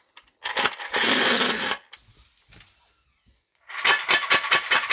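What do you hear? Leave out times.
3D-printed compressed-air piston engine at 60 PSI, starting with two short hissing bursts of air.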